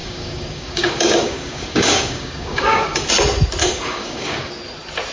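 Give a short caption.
Hand screwdriver and screws handled on a wooden shelf top.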